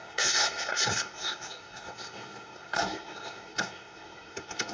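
Scattered sharp clicks and knocks over a faint low hum: a short rustle near the start, a loud single click about three seconds in, another shortly after, and a quick run of lighter clicks near the end.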